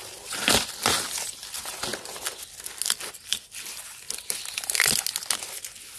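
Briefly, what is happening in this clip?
Dry vegetation crackling, snapping and tearing in irregular bursts.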